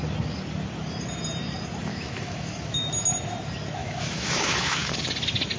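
Outdoor field ambience with faint thin high calls and a steady low hum, and a brief swoosh of rustling or wind on the microphone about four and a half seconds in.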